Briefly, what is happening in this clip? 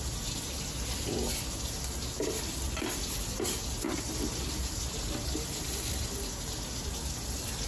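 Large pot of coconut-milk broth boiling on the stove with a steady bubbling hiss, while rice is scooped in.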